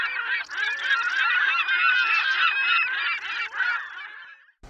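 A flock of gulls calling, many squawks and cries overlapping, thinning out and fading away near the end.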